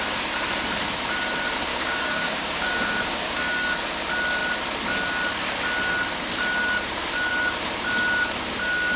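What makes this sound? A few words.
backup alarm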